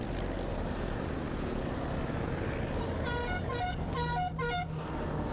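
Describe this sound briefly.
Motorcycle engine and wind noise while riding in traffic.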